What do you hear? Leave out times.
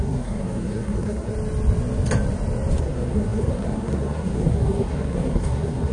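Atlas 160W wheeled excavator's diesel engine running steadily as the machine drives off, with a faint whine over a deep rumble.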